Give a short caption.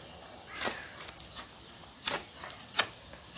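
A Cold Steel SR1 Lite folding knife's blade chopping at a thin upright wooden stick.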